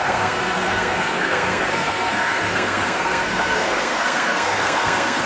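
Steady, even running noise of an industrial continuous fryer line and its conveyors, with a faint low hum underneath.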